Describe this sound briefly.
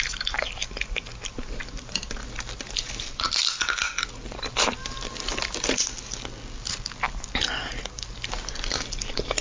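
Close-up crunching and crackling of cooked shrimp shells being cracked apart by hand and chewed: a steady run of sharp cracks and clicks.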